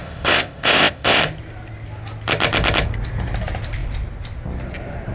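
Airsoft rifle firing full auto: four short rattling bursts in quick succession, then a longer burst about two and a half seconds in, followed by a few fainter scattered snaps.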